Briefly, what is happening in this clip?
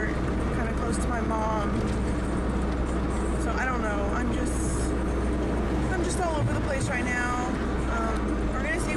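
A woman talking inside a car, over the steady low hum of the car's engine and road noise in the cabin.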